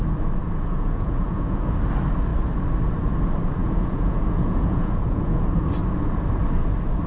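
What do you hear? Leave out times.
A car driving steadily along a street, heard from inside the cabin: a constant low rumble of road and engine noise.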